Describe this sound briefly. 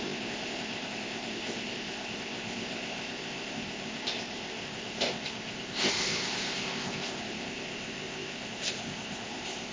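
KiHa E200 hybrid diesel-electric railcar pulling away slowly from a standstill, with a steady machinery hum, a few sharp clicks, and an electric whine rising in pitch as it gathers speed.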